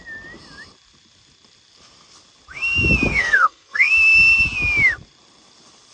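A person whistling: a faint wavering note at the start, then two louder high whistles about a second apart, each held and then sliding down in pitch at the end.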